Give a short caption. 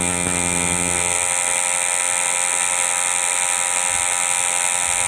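Coil tattoo machine buzzing steadily as it runs a needle line into the skin.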